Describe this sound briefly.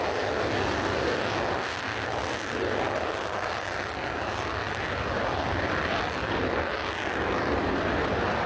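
F-35A Lightning II's single F135 turbofan at takeoff power without afterburner, a loud continuous jet noise as the fighter rolls down the wet runway and lifts off.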